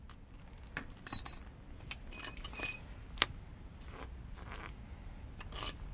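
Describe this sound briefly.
Small metal hand tools being handled and set down on brick paving: scattered light clinks and clicks from a ratchet and the metal head of a strap-type oil filter wrench.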